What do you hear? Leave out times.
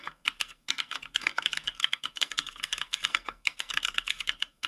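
Fast typing on a KBDfans Tofu 60% aluminium mechanical keyboard with stock Kailh Speed Silver linear switches and GMK keycaps.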